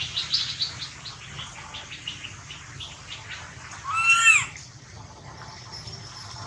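Baby macaque giving one loud cry about four seconds in: a single half-second call that rises and falls in pitch. Before it comes a quick run of softer, high chirps.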